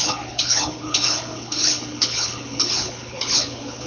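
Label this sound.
file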